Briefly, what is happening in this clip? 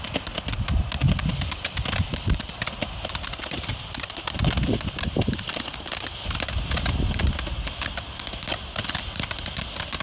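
Dominator 'Breathless' ground fountain firework spraying sparks with a steady hiss and scattered crackles.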